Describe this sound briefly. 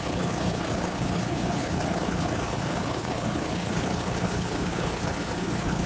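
Petrol pressure washer running: a steady small-engine drone under the hiss of the pump and spray.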